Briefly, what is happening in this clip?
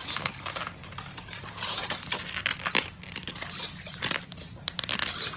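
Irregular rustling and crinkling of the nylon fabric of a pop-up ice-fishing shelter, close to the microphone.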